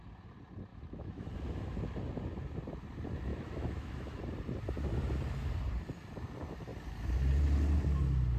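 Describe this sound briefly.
Dodge Ram 3500 HD wrecker truck's engine running at idle.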